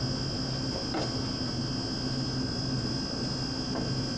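Steady hum with a thin high whine, broken by a few light clicks and knocks. Near the end the knocks come from a wooden spoon stirring scrambled eggs in a nonstick skillet.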